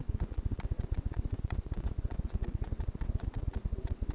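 Rapid, fairly even clicking that runs on throughout.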